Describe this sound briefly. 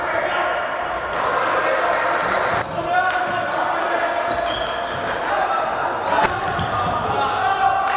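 Live court sound of a basketball game in a large, echoing hall: the ball bouncing on the hardwood with sharp knocks, under players' calls and voices.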